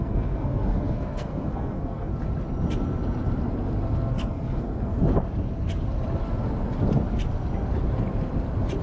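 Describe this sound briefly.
Boat motor running steadily under way, with wind buffeting the microphone and scattered sharp clicks.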